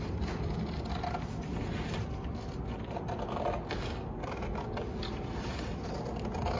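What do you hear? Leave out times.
Hand scissors snipping through poster board in a run of irregular short cuts, with the stiff paper rustling as the template is handled, over a steady low background hum.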